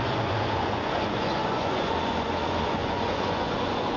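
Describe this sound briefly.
Steady, loud vehicle noise: heavy traffic rumble with engines and tyres, holding at an even level throughout.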